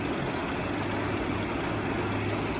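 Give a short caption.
Roller coaster train being hauled up the chain lift hill.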